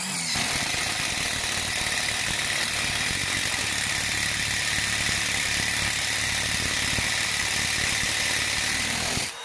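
DeWalt DCF887 20V brushless impact driver running steadily and hammering as a hex-shank drill bit bores into 304 stainless steel. It is impacting against the rising resistance of the deepening hole while the bit dulls, and it stops suddenly near the end.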